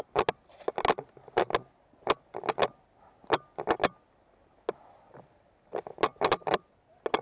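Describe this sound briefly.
A GoPro rattling in its loose base-plate mount: an irregular clatter of sharp plastic clicks and knocks, coming in clusters as the camera is jostled.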